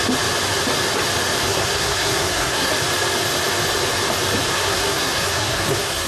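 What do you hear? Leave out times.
Steady jet whine and rushing hiss of a C-17 Globemaster III running on the ramp.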